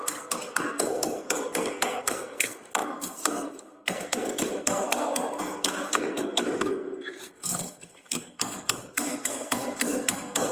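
A knife blade scraping and chipping thick built-up frost off a freezer's walls and shelf in quick repeated strokes, several a second, with two brief pauses.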